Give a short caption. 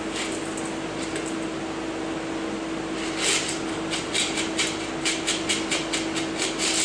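Cocktail double-strained from a metal shaker through a Hawthorne strainer and a tea strainer into a glass, over a steady hum.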